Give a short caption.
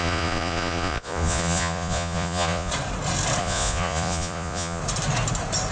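Diesel engines of JCB backhoe loaders and tracked excavators running during the demolition of concrete buildings, with rapid clatter and knocks over the engine drone.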